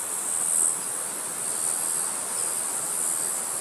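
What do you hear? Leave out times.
Outdoor insect chorus: a steady high-pitched trilling that swells louder now and then.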